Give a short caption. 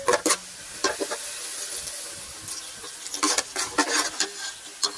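Metal ladle scraping and clinking against the inside of an aluminium pot while stirring, in bursts of clicks and scrapes.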